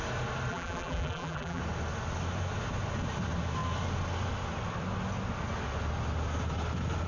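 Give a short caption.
Heavy diesel engine running with a steady low rumble.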